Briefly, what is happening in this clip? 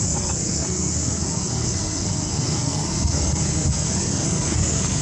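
Steady high-pitched insect drone from the trees.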